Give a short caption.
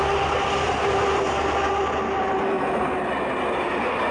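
Diesel locomotive passing close by hauling a train of Corail passenger coaches. First comes the engine's low steady drone.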